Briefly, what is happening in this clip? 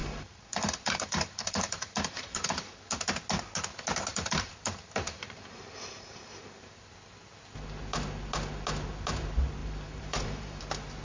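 Typing on a laptop keyboard: a few keystrokes.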